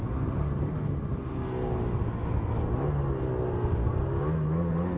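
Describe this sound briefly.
Snowmobile engine running hard in deep snow, its pitch rising and falling as the throttle is worked.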